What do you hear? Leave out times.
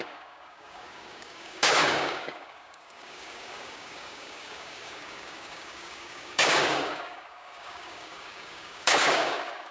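An AR-15 pistol fired in slow single shots at an indoor range.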